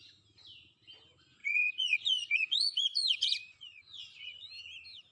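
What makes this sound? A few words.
magpie-robin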